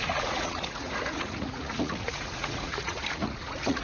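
Water splashing and sloshing around a rowing boat and its oars as the crew rows, over a steady rush of wind.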